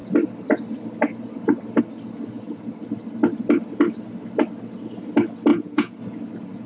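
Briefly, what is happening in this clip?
Pileated woodpecker pecking at a tree trunk.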